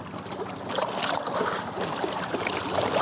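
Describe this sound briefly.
Water sloshing and splashing around a large Goliath grouper held at the surface against a boat's swim platform, with many small crackling droplet sounds. A low steady hum runs underneath.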